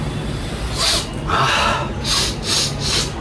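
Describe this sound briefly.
A man sniffing hard through his nose, about five sharp sniffs in a row.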